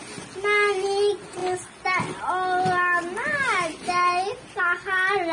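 A young child singing unaccompanied in short phrases, with one long note near the middle that slides up and back down.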